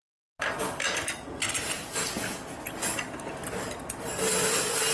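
A dead-silent gap, then a run of scraping and rubbing with many small clicks: chopsticks and a spoon scraping a garlic-baked oyster on its half shell. The scraping is loudest about four and a half seconds in.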